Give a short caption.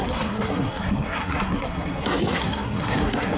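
A hooked red drum thrashing in shallow water, splashing irregularly at the surface as it is led to shore.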